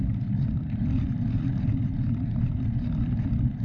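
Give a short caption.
Wind buffeting the microphone of a mountain bike rider's action camera: a steady low rumble, with occasional faint clicks and rattles from the bike on the dirt trail.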